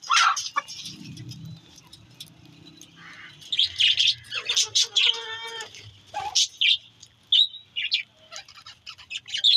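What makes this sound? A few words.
budgerigar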